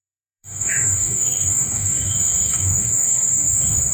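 Steady, high-pitched insect chorus, starting about half a second in and holding at an even level.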